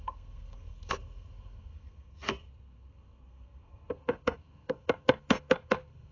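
A hammer taps a steel kitchen axe head down onto its wooden handle to seat it. A few scattered knocks come first, then about nine quick taps near the end, about four or five a second.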